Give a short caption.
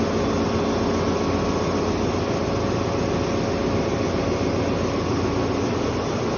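Loud, steady din of a ship's engine room, with its diesel engines running and a constant hum under the noise.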